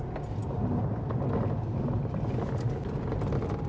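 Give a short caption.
Heard from inside the cabin, a Ford Fiesta is driving up a rough dirt-and-gravel hill track, its engine running steadily under load. Many short clicks and knocks from the track sound over the road noise.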